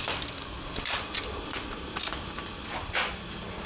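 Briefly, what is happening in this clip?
Light handling sounds of a steel tape measure and pencil worked against a wall.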